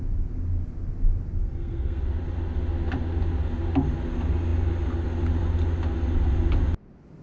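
A steady low rumble that cuts off suddenly near the end, with a few faint taps as gloved hands turn a taped plastic toy van body.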